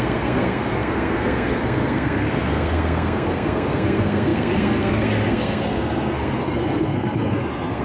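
Steady city street traffic from cars and buses on a wide road, a continuous rumble of engines and tyres. A thin high squeal sounds briefly about six and a half seconds in.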